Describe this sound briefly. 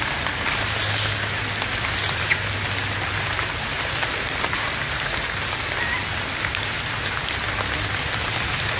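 Steady rain falling through a tree canopy: an even hiss dotted with many small drop ticks.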